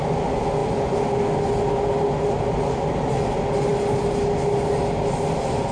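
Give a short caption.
Siemens C651 metro train heard from inside the car, running on the track with a steady rumble and its motor whine slowly falling in pitch as it slows.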